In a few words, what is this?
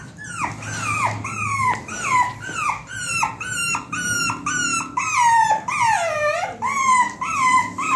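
puppy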